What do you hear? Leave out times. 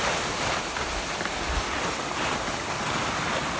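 Steady rushing hiss from skiing downhill: skis sliding over snow, with wind on the phone's microphone.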